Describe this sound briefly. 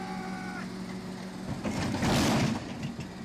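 Crawler bulldozer's diesel engine running under load with the steel tracks clanking densely as it climbs onto a lowbed trailer.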